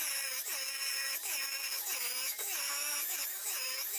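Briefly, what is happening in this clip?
Drill press boring holes in a wooden plank with large wood-boring bits: a motor whine that wavers in pitch as the bit bites into the wood. The tone changes abruptly several times between stretches of steady running and cutting.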